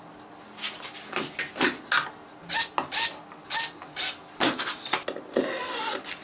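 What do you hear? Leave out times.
Rubbing strokes and light clicks and knocks of larch wood parts being handled while they are coated with oil-wax.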